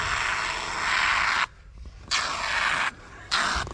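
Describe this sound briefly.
Construction foam hissing out of a foam gun in spurts as the gaps around pipes are filled.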